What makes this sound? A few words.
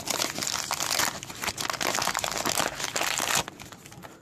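card pack wrapper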